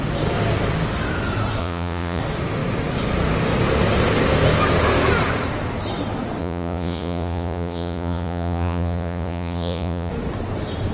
Impasse des Boucheries, Saint-Denis, France - Park opposite Centre Municipal de Santé Cygne
25 May